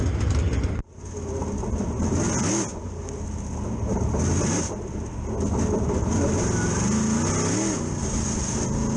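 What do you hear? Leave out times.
Dirt late model race car's V8 engine heard from inside the cockpit, revving up and dropping off again and again as the car runs laps, with a steady high whine on top.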